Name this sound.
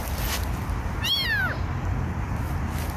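kitten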